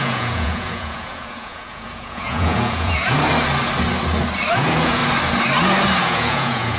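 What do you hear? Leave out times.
Supercharged 6.2-litre LT4 V8 of a 6th-gen Camaro ZL1, breathing through a Roto-Fab cold air intake, revved in about seven quick blips that each climb and fall back.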